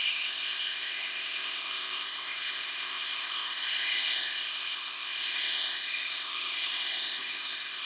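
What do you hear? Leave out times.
Electric sheep-shearing clipper (ST-777, 650 W) switching on and running steadily, its motor giving a steady hum under a high, shifting buzz as the cutter and comb work through a sheep's fleece.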